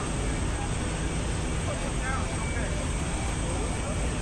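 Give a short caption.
Steady drone of a jump plane's engine and propeller heard inside the cabin in flight.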